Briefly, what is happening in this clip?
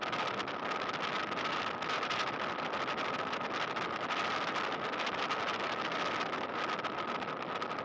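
Motor scooter riding at steady cruising speed: its engine running under a loud rush of wind on the microphone, with a steady high whine.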